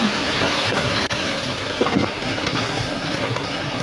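Chicken pieces frying in hot oil in a wok, a steady sizzle, with a few clicks of a metal ladle, the loudest about two seconds in.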